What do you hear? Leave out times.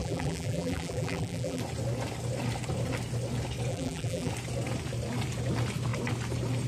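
Top-load washing machine agitating a soapy load: a steady motor hum under continuous sloshing and splashing of water, with other washers running alongside.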